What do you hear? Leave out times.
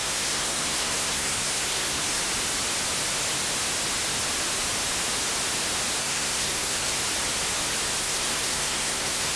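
Loud, steady static hiss, like white noise, unchanging throughout, with no other sound heard above it.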